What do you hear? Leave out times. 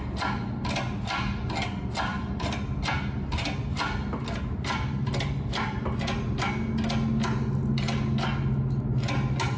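Hydraulic shop press being pumped to press a tapered roller bearing onto a Dana 30 differential carrier.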